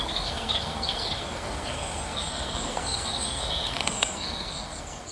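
Small birds chirping and singing in short, varied phrases over a faint outdoor background noise, fading out near the end.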